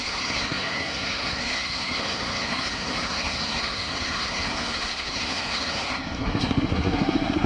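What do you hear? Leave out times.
Homemade engine-driven table circular saw running and ripping acacia timber. The sound shifts abruptly several times, alternating between deeper stretches dominated by the engine and brighter, higher stretches.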